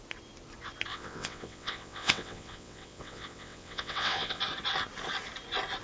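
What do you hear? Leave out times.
Blue insulated spade connectors being handled and pushed onto the terminals of a fused power switch module.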